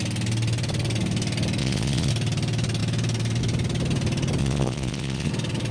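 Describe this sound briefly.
Small boat's long-shaft outboard motor running steadily under way, a constant low hum, with wind and water noise over it.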